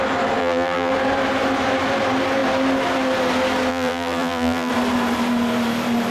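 Dodge Ram's Cummins turbo-diesel at full throttle under heavy load, pulling a weight-transfer sled. One steady engine note that sags slightly lower in pitch as the sled's drag builds.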